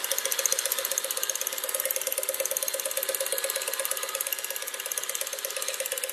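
Electric stand mixer with twin beaters running steadily, whipping cream cheese and heavy cream in a stainless steel bowl: a motor hum with a fast, even mechanical ticking.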